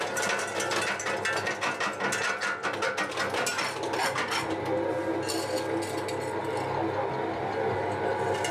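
Small electric jaw crusher running and crushing lapis lazuli stones, its jaws clapping together with a rapid rattle of cracks and knocks. After about four and a half seconds the cracking thins out to a steadier machine hum with only occasional clicks.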